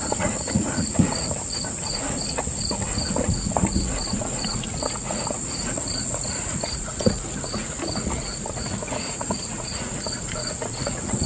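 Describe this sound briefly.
Dogs licking peanut butter off rubber lick mats stuck to a glass door: small wet licking and smacking sounds.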